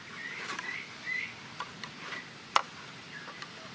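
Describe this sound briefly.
Birds chirping in short bursts.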